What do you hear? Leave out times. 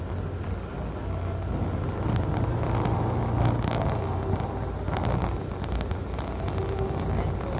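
Road and engine noise heard from inside a moving vehicle: a steady low rumble with frequent small knocks and rattles.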